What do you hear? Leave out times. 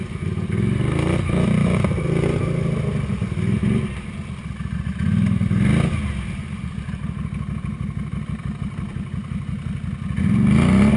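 Can-Am Renegade 500 ATV's single-cylinder engine running at varying throttle while pushing through a shallow creek.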